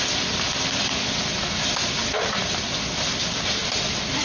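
A 3D-printed mechanical seven-segment clock clicks as its servo-driven mechanism moves the plastic segments to advance the display. There are about six sharp clicks at uneven intervals, over a steady hiss.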